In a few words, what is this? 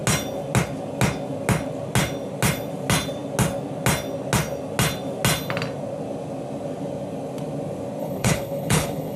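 hammer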